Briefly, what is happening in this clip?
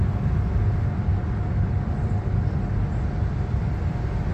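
Steady low outdoor background rumble.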